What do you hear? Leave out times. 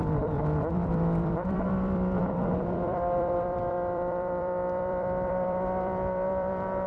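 Yamaha MT-09 inline-three engine running through a Yoshimura R55 slip-on exhaust at steady road speed, its pitch stepping up and down slightly with the throttle.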